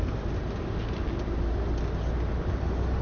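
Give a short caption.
Bus engine running steadily under load, heard from inside the cab, as the bus fords a river and pulls out of it.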